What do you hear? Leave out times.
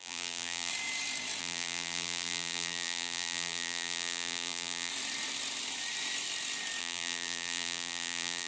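Electric drill driving a homemade reciprocating-saw attachment, its blade sawing through a wooden board.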